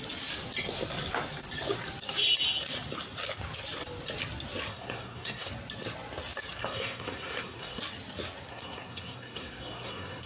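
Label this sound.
spoon stirring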